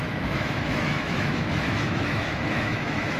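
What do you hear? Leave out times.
Double-stack intermodal well cars of a freight train rolling past close by: a steady rumble of steel wheels on rail with clickety-clack over the rail joints.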